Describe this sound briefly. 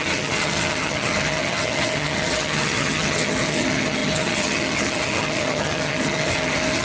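Upright vacuum cleaner running steadily while pushed over carpet: a constant motor whine over a broad rushing hiss of suction.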